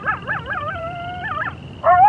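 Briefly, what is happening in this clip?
Wolves howling.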